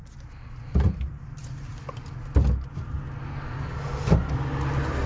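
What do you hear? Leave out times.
Plastic soda bottles set down one after another on a plywood cabinet shelf, giving short irregular knocks, over the steady low hum of an idling car engine.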